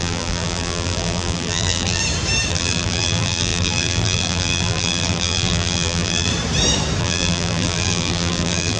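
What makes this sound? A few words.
animal call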